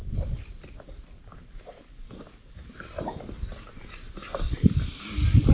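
Crickets chirring in a steady, unbroken high-pitched drone, with a few low thumps of handling or footsteps near the end.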